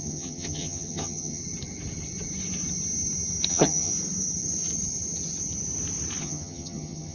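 A steady high-pitched chorus of insects at dusk, with a few faint ticks and one sharper click about three and a half seconds in as a spinning reel is wound in.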